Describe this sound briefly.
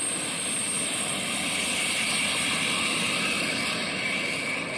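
Jet engine of a jet-powered drag scooter making a run down the strip.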